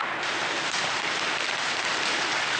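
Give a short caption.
Steady rushing of a small forest stream over stones, with a few scattered sharp clicks and snaps.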